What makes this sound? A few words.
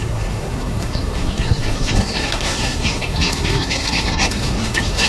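dog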